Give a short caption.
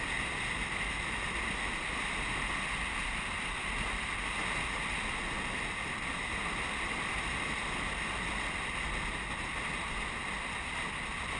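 Steady wind noise rushing over an action camera's microphone on a road bicycle descending at speed.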